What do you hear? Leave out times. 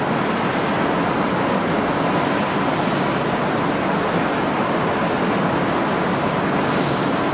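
Yangdong Y490D four-cylinder diesel engine running steadily at constant speed, with a thin steady high whine above its noise.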